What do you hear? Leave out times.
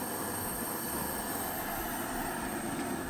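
Homemade gas jet burner running at full flame.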